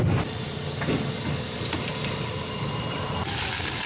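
A brief low thud at the start, a few faint clicks of handling, then a plastic parts bag crinkling near the end.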